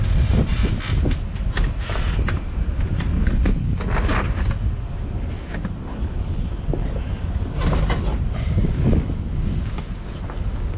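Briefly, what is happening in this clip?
Motorcycle engine idling with a steady low rumble, with a few scattered clicks and knocks.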